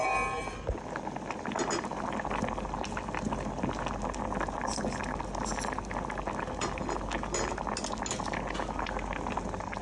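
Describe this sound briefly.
Sour curry broth boiling in a stainless steel pot, a steady bubbling with scattered small clinks.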